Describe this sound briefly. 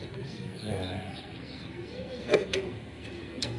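Light clicks and clinks of a small-engine carburetor being handled and turned against its throttle linkage rods.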